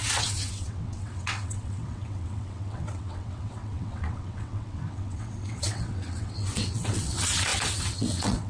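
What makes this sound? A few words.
paper rustling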